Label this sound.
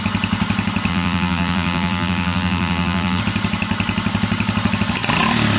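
motorcycle engine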